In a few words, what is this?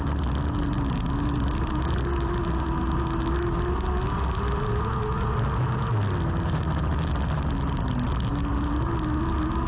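race car engine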